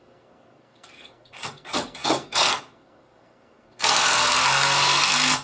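Power drill driving a screw into a wooden shelf board: a few short trigger pulses as the screw starts, then one steady run of about a second and a half as it is driven home.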